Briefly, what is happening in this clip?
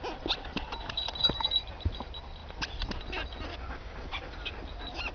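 Rubber squeaky dog toys squeaking in many short, irregular squeaks as two puppies bite and chew on them.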